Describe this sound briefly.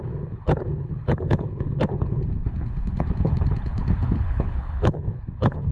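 Paintball game: sharp single pops of paintball markers firing and balls smacking an inflatable bunker, coming at irregular intervals.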